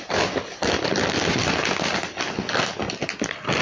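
Crinkling of a large potato chip bag being picked up and handled, an irregular crackle starting about a second in and going on to the end.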